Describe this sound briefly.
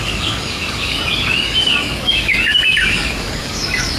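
Birds chirping and calling.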